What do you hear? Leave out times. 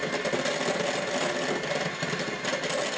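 KitchenAid electric hand mixer running steadily, its beaters whisking egg yolk batter in a glass bowl.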